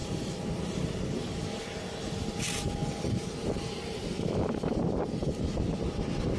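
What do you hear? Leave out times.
Wind buffeting the microphone in uneven gusts, over a faint steady hum from distant aircraft engines at the airfield.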